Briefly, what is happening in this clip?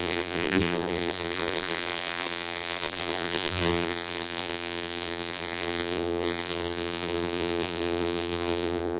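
Groceries being unpacked: plastic bags and packaging rustling.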